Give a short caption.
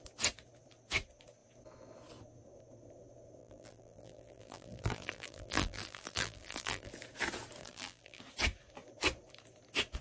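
Slime being squished and worked by hand, giving irregular sharp clicks and pops.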